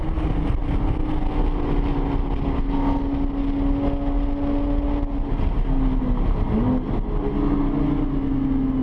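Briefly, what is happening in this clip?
Porsche 911 GT3 RS's naturally aspirated flat-six under hard track driving, heard from inside the cabin.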